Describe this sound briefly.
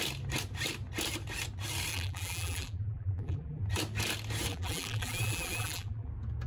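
Cordless power driver taking fasteners out of a scooter's front panel. It goes in a string of quick trigger bursts.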